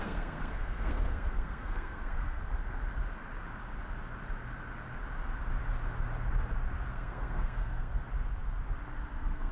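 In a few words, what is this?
road traffic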